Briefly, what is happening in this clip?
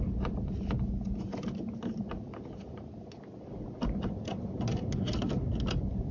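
Screwdriver working a screw out of the dome-light console's metal plate.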